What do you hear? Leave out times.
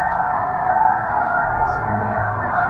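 Snow geese calling: a dense, unbroken chorus of many overlapping honks.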